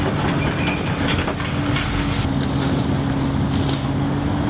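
Steady low mechanical hum, like an engine or motor running, over a broad rumbling noise.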